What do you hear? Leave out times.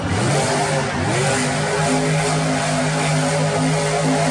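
Monster truck's supercharged V8 running at high revs with a steady note.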